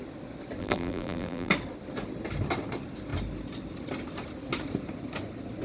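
Scattered knocks and clunks as a stripped-down direct-drive washer, tub and motor, is tipped over onto a metal hand truck, with a low rumble about halfway through as it settles.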